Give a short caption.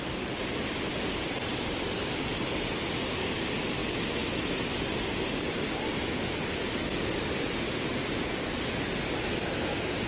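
Steady rush of a low river waterfall, whitewater pouring over a wide rock ledge close by.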